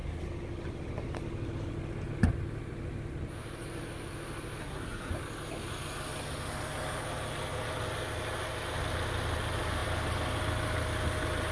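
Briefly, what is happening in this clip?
Subaru boxer engine idling steadily.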